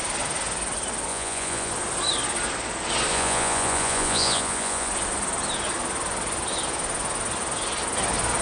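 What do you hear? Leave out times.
Summer outdoor ambience: a steady high insect buzz like crickets.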